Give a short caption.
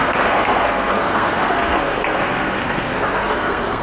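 An audience applauding, many hands clapping steadily.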